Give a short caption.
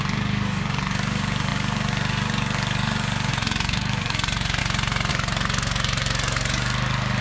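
AGT QH12R mini excavator's small engine running steadily as the machine is operated.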